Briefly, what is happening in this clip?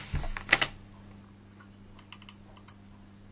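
Hands working a screwdriver and a CPU cooler's mounting hardware over a motherboard: scattered light clicks and taps.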